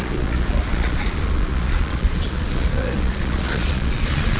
bootjes komen uit het tunneltje
little boat coming out the tunnel
Leiden, The Netherlands, 3 September 2011, 18:30